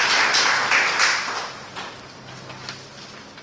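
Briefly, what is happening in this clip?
Audience applauding.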